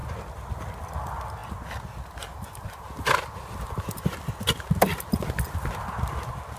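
A horse's hoofbeats thudding on a sand arena at canter, in a steady repeating rhythm, with a couple of sharp clicks midway.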